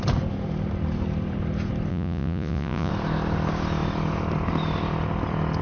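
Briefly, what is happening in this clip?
A motorboat engine runs steadily on the water, a continuous drone, with a few brief knocks now and then.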